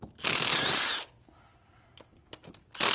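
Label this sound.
impact wrench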